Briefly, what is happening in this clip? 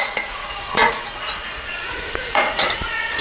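A metal spoon clinking and scraping against a steel plate and the aluminium pressure cooker as spice powder is knocked into the pot.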